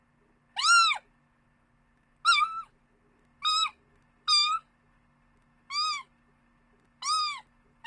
Sound effects > Animals
ANMLCat-Blue Snowball Microphone, CU Kitten, Meow Nicholas Judy TDC
A kitten meowing.